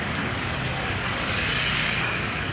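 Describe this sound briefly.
Street traffic passing: a steady wash of car noise.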